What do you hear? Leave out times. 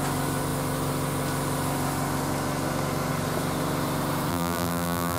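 A steady, unchanging mechanical hum made of several held tones, as from an engine or motor running at constant idle.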